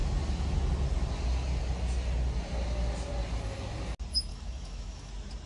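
Steady deep engine rumble and road noise inside the cab of a moving Mitsubishi Canter-based elf minibus. The sound cuts out for an instant about four seconds in, then goes on a little quieter.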